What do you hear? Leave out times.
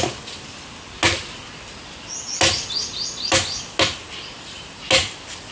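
Machete chopping bamboo poles.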